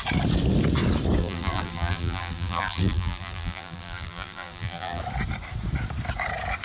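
Several bully-breed dogs in a tug of war over a rubber toy, breathing hard and scuffling as they pull and shake it. The sound is loudest in the first three seconds, with one sharp click near the three-second mark, then grows quieter.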